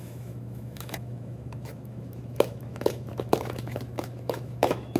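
Spatula scraping and knocking against a stainless steel mixing bowl as peanut butter is folded into thick whipped icing: irregular clicks and scrapes that start about a second in and come faster and louder over the second half.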